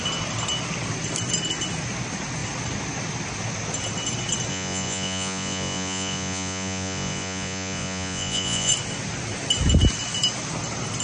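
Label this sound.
dog collar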